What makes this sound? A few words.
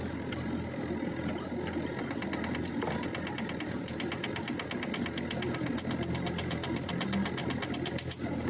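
ratchet wrench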